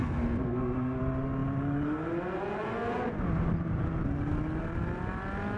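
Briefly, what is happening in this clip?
Yamaha FZR1000 inline-four motorcycle engine running loud on an open exhaust with no silencer.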